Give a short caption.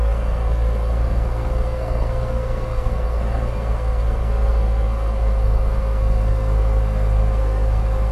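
Skoda Octavia 1.9 TDI's four-cylinder turbodiesel engine running steadily at low load as the car drives, over a low road rumble.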